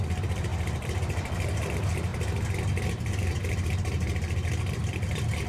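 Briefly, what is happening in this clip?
Engine of a lowered 1960s Dodge pickup idling steadily, a low, even drone with no revving.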